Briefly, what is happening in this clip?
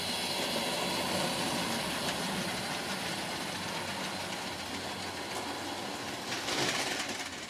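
Gauge 1 model train running on the layout: a steady rolling hum of the locomotive's motor and the wagon wheels on the rails.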